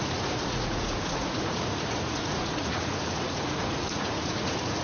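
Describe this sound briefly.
Steady rain falling on tiled roofs and a wet paved street, an even hiss that holds at a constant level.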